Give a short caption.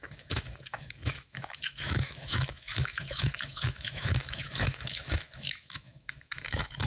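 Close-miked chewing of semi-melted ice.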